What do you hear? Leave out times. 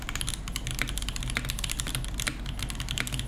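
Fast continuous typing on a Geonworks F2-84 mechanical keyboard fitted with lubed Banana Split linear switches on an aluminium plate.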